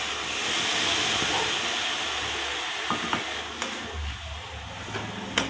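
Loud sizzling as liquid is poured from a small cup into a hot metal wok of taro pieces, starting suddenly and slowly dying down. Later the spatula knocks and scrapes against the wok a few times while the contents are stirred.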